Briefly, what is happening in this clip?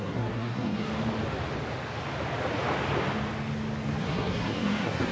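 Surf washing onto a sandy shore with wind on the microphone, and the low hum of a boat engine underneath, which fades in and out.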